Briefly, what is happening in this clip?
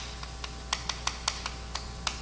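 Chalk striking and writing on a blackboard.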